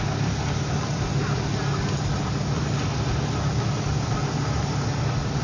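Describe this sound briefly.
A steady low mechanical drone, like a motor or engine running at a constant speed, with a few faint clicks.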